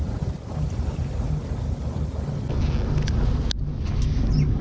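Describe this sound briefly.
Fishing boat's engine running with a steady low drone, with wind buffeting the microphone.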